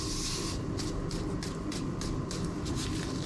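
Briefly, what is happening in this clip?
Gloved hands dredging a raw chicken breast in flour on a ceramic plate.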